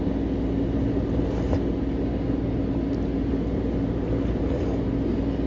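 Small Honda generator running with a steady hum and a constant low tone. A couple of faint clicks come about one and a half seconds in.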